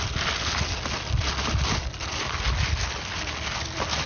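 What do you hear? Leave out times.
A plastic bag worn over the hand crinkling and rustling as it rubs chili marinade into raw chicken pieces on a metal tray, a dense run of small crackles.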